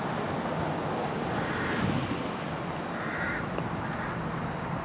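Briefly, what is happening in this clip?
Wind buffeting the microphone over a steady outdoor hiss, with a bird giving short calls a few times.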